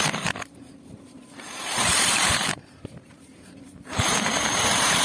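Power drill with a step drill bit cutting holes through PVC pipe: three bursts of grinding cutting noise, each about a second long, with short pauses between.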